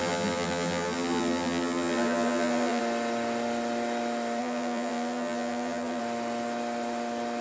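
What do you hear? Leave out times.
The two-stroke engine of a Stihl backpack leaf blower runs at locked full throttle under load.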